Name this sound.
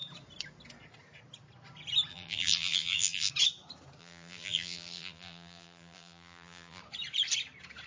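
bird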